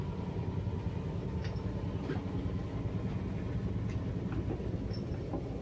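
A boat engine running steadily as a low hum, with a few faint clicks scattered through it.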